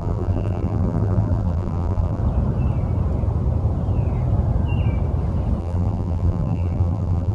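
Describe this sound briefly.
Songbirds chirping faintly in short, repeated calls.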